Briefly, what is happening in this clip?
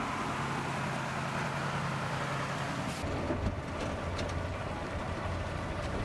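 KAMAZ truck's diesel engine running under load while it ploughs through water and slush over river ice, with the wash of water thrown up by its wheels. The engine note shifts a few times along the way.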